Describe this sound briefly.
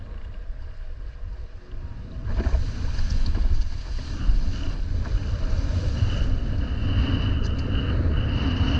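Wind buffeting the microphone, with water rushing, while windfoiling. A steady high whistle runs through most of it and breaks off briefly a few times.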